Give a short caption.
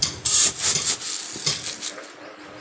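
Plastic shopping bags rustling and dried split chickpeas (chana dal) being handled.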